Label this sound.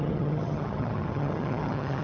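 rumble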